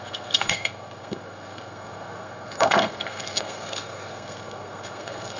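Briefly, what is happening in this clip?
Small plastic and metal parts of a diecast model car being handled and pried apart by gloved hands: scattered clicks, snaps and short rustles at irregular intervals.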